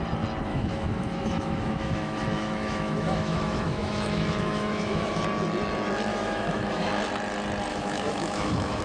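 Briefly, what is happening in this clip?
Engine and propeller of a WWI-style biplane in flight, a steady drone that shifts slightly in pitch as the plane manoeuvres.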